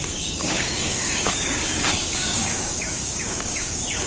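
Insects droning steadily in a high pitch, with faint footsteps rustling on dry leaf litter now and then.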